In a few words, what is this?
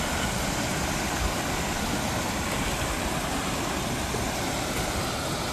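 waterfall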